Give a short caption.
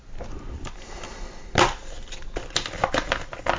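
A plastic Blu-ray case being handled and opened.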